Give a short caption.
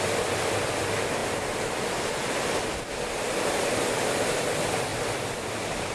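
Strong gusty tropical-storm wind rushing through the trees and across the microphone: a steady, loud rush of noise.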